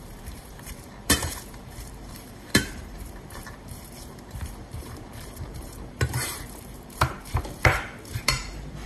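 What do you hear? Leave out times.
A metal spoon stirring and folding a mashed tofu and potato mixture in a stainless steel bowl. It makes irregular sharp clinks and scrapes against the bowl.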